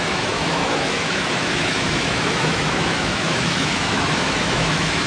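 Bath tap running hard into a bathtub full of bubble-bath foam, a steady rushing of water that whips up the bubbles. It cuts off suddenly near the end.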